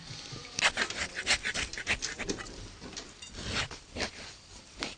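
Knife scraping the sediment off the underside of a cooled beeswax cake: short, rough strokes at an uneven pace, a few a second, starting about a second in.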